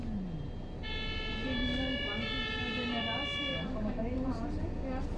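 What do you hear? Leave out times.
Low engine and road rumble of a city bus heard from inside.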